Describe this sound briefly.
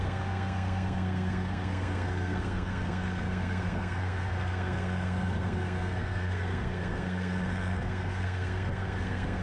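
Farm tractor engine running steadily at road speed, heard from the tractor, with some wind on the microphone.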